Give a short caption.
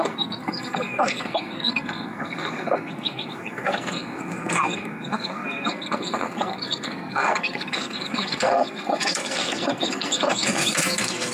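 Mother hen clucking to her chicks, with frequent short, irregular taps and clicks throughout.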